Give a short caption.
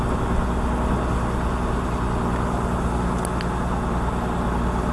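Engine aboard a purse-seine fishing boat running steadily, a low even drone.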